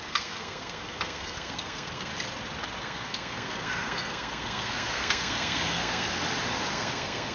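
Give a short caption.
City street traffic.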